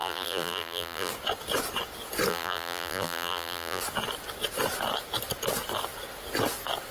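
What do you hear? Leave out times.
A blade shaving curls off a stick of dry split firewood to make tinder for a campfire.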